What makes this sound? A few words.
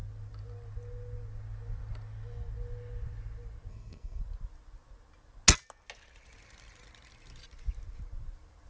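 air rifle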